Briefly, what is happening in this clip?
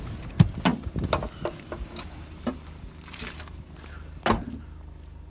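Car engine running with a steady low hum, heard from inside the cabin, with a string of sharp knocks and clicks as a hand handles the phone against the dashboard.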